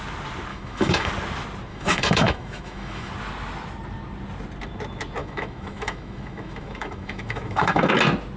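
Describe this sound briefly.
Hand tools and metal parts knocking and clinking as they are worked by hand.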